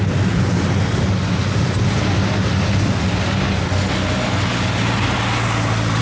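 Small tracked rice combine harvester running steadily while threshing: a constant engine hum under the rushing noise of the threshing drum and the straw being thrown out.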